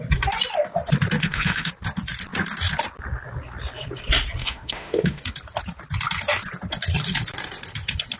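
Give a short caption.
Small wire whisk beating crepe batter in a stainless steel bowl, its wires ticking rapidly against the metal in three long bursts with short pauses between.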